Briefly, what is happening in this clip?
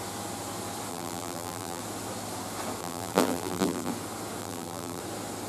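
Steady mechanical hum of room tone with a faint thin high tone, broken by a few short knocks.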